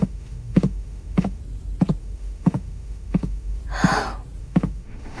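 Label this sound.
footsteps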